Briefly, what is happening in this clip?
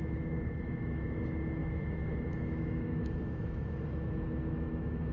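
Jet airliner's engines running, heard from a window seat inside the cabin: a steady drone with a few steady hums and a high whine over it.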